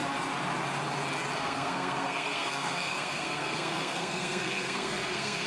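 A pack of KF2 racing karts' 125 cc two-stroke engines running together at race pace, many engines overlapping in one steady, continuous drone.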